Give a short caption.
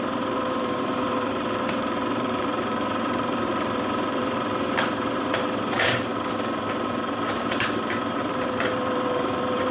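Steady mechanical hum with a few sharp clicks.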